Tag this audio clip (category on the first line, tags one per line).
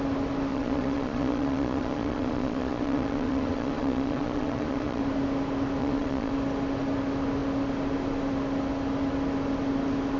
Sound effects > Objects / House appliances
220v
50hz-electrisity
Cardioid
Dehumidifier
ECM-999
ECM999
Finether
FR-AV2
home-appliance
indoors
NT5
OLS12-009-1
Omni
Rode
Superlux
Tascam
ventilation